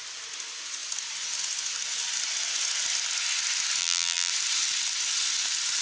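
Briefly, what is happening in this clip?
Model trains running on the layout's track: a steady hiss of wheels rolling over the rails.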